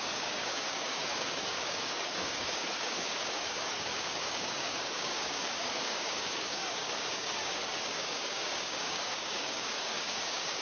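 Steady, loud rush of falling and splashing water.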